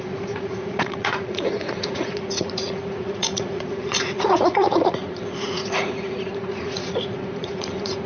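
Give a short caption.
Metal fork clinking and scraping against a plate while noodles are twirled and eaten, picked up close by a lapel microphone, with sharp irregular clicks.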